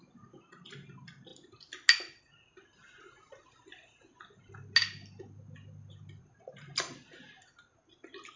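Ceramic soup spoon clinking against a ceramic bowl three times, spaced a few seconds apart, with a soft low hum in between.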